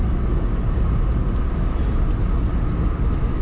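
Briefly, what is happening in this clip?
Car driving on a highway: steady road noise with a heavy low rumble and a faint steady hum above it.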